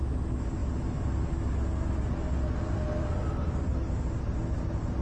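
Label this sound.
background noise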